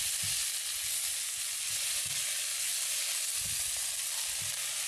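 Salmon fillets, ginger and green onion sizzling steadily in hot oil in a wok on high heat, with a few soft knocks and scrapes of a spatula stirring the aromatics.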